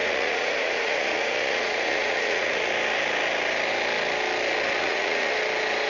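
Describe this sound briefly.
Makita XPH14 cordless hammer drill in hammer mode on speed 2, boring a large masonry bit into a concrete block. It runs steadily under load with an even pitch.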